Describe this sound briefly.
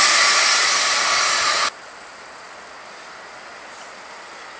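Electric-hauled regional train of double-deck coaches running close past: a loud rolling rush with a steady high whine, slowly fading.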